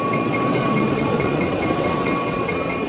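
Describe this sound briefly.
CF7 diesel locomotive #2641 running at the head of a passenger train as it rolls slowly along street track, its engine rumbling steadily. Several steady high-pitched tones ring over the rumble throughout.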